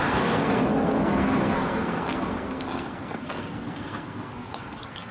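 A car driving past. Its engine and tyre noise swell about a second in, then fade away. A single sharp click comes near the end.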